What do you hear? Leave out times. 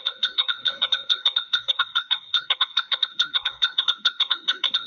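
Chukar partridge giving its long rallying call.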